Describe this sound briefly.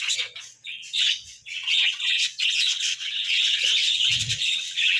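Budgerigars chirping and chattering nonstop, a dense overlapping twitter, with occasional low bumps and rustles.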